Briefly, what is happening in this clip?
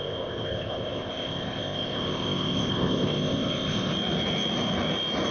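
Ilyushin Il-76's four Soloviev D-30KP turbofans at takeoff power as the aircraft climbs out and passes overhead.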